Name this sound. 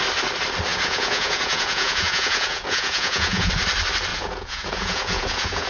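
pouring granules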